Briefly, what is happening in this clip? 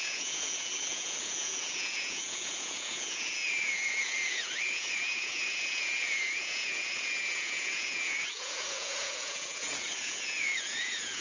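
Angle grinder with a cut-off disc cutting through the rusted steel rivets of a leaf spring shackle hanger bracket. It is a high whine that wavers and dips in pitch as the disc loads up in the cut, over a steady hiss.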